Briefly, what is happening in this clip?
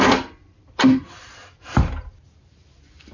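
Small clicks and light metallic rattles of hands working the brake cable and caliper nuts and bolts on a scooter's rear disc brake.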